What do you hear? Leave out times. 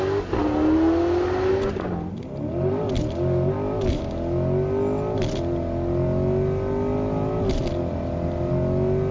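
Twin-turbo C8 Corvette's LT2 V8 pulling hard down the drag strip.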